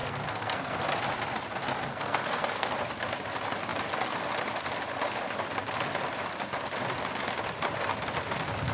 Soundscapes > Nature
I Recorded this audio when there was a heavy rain, under h plastic cover ( carfull, loud sound at the end !!)